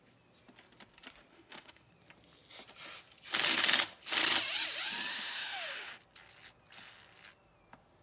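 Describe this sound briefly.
Cordless drill-driver with a socket spinning bolts out of an outboard motor's cowling panel.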